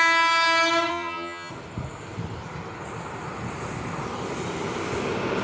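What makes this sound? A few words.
passenger train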